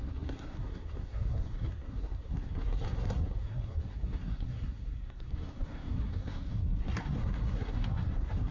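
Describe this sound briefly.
Wind buffeting an action camera's microphone on a mountain bike, mixed with the rumble and knocks of the bike rolling fast over a dirt trail.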